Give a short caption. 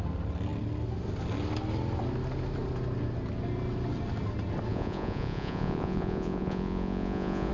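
Polaris RZR 1000 side-by-side's engine running steadily while driving, heard from inside the cab.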